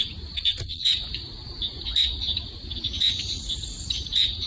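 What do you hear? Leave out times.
Swamp wildlife chorus.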